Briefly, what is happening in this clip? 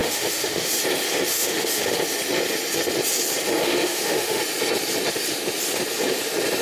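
Oxy-acetylene cutting torch: the preheat flame runs with a steady low rush.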